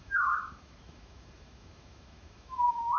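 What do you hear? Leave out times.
African grey parrot whistling short single notes.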